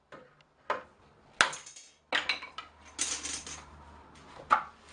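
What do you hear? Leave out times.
Hammer blows on a hoop driver, driving the metal hoops down tight on a small wooden barrel.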